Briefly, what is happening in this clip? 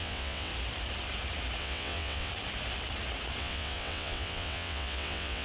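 Steady rain falling on leaves and a wet paved path: an even hiss with a low rumble underneath.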